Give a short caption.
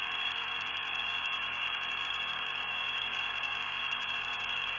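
Sonified molecular-dynamics data: the velocity of one silicon atom near a silicon–germanium interface, along the direction parallel to the interface, played as sound. Its pitches are the atom's lattice vibrations scaled down into hearing range, heard as a steady drone of many held tones with a bright high whine as the loudest part.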